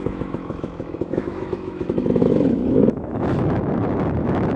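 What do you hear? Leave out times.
Dirt bike engine revving up and down over and over, its pitch rising and falling.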